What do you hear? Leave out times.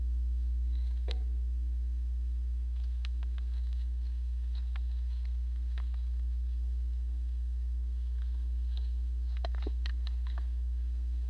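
Bike-mounted Cycliq camera recording a steady low electrical hum with a faint steady tone, with scattered clicks and rattles as the cyclocross bike rolls over a rocky dirt trail.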